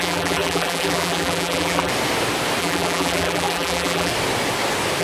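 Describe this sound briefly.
Steady, even rushing noise, unchanging throughout, with no distinct events.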